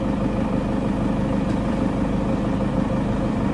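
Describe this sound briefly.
A vehicle engine idling, a steady, unchanging hum.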